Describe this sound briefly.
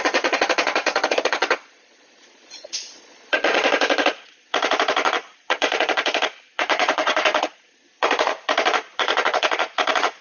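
Air-powered shop tool rattling out rapid, evenly spaced blows in repeated bursts.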